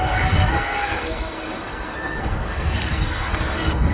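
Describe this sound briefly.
Class 37 diesel locomotive approaching slowly.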